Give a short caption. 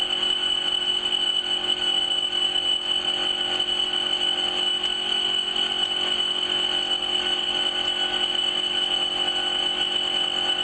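Two-head fabric laser cutting machine running as it cuts cloth: a steady mechanical whine with a strong high-pitched tone held throughout.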